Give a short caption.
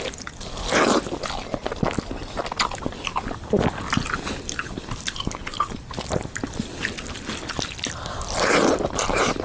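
A person eating rice with their hand and chewing close to a clip-on microphone: wet mouth sounds and many small clicks.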